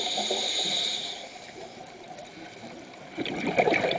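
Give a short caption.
Scuba diver breathing through a regulator underwater.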